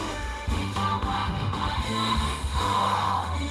Pumula, Bulawayo, Zimbabwe - a praise poem for the new couple...
… a praise poem performed by a woman poet, and a thanks-giving hymn by the whole community while a long line of guests is getting in place to offer their congratulations and gifts to the new couple; all this, framed by the announcements of the event’s master of ceremony…
21 December 2013, 15:35